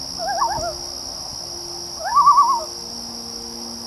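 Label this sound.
bird call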